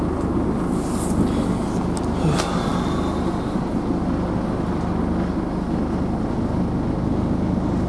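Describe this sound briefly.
Interior running noise of a Southern Class 313 electric multiple unit under way.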